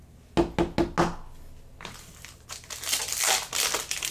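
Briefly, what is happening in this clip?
A few sharp clicks and knocks.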